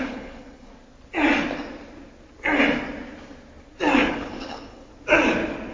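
Repeated sledgehammer blows with breath, five in all about 1.4 seconds apart, each starting sharply and fading over about a second with a gasp-like sound.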